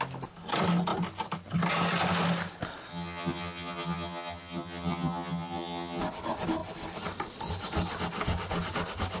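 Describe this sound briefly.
Old strings being taken off a steel-string acoustic guitar: the slack strings rub and scrape over the wooden body and soundhole.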